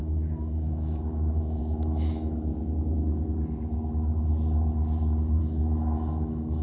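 A steady low motor drone, one unchanging hum with several pitches stacked on it, with a short hiss about two and a half seconds in.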